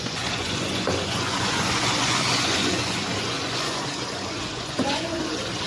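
Finished potato and aubergine curry sizzling and bubbling in its oil in a wok over a gas burner: a steady hiss that swells in the middle, with a light click about a second in.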